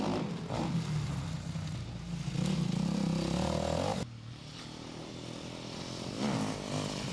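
Enduro dirt bike engines revving and accelerating as the bikes ride past on a gravel track. The sound cuts off abruptly about four seconds in and picks up on another bike, quieter at first, then louder with rising revs.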